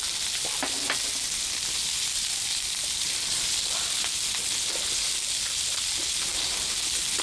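Beef sizzling in a frying pan: a steady hiss of fat and juices, with a couple of light clicks about half a second in. Near the end a short hummed "mm" of a voice.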